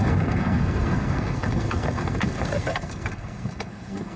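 Car cabin noise while driving a rough gravel mountain road: a low rumble of engine and tyres with a few sharp rattles and clicks, fading toward the end.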